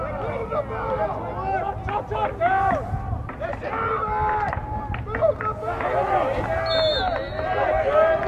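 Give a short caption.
Many voices shouting and calling over one another at a lacrosse game in play, loud and continuous throughout.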